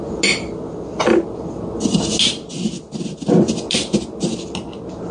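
Metal cutlery against a glass jar and a plate: a handful of sharp clinks and taps as a fork is set down and a metal spoon dips into and scoops from the jar, over a steady low hum.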